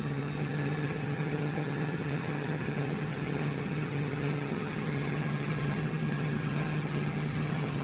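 Tracked New Holland tractor's diesel engine running steadily, heard from inside the cab as it tows a trail groomer along the snow.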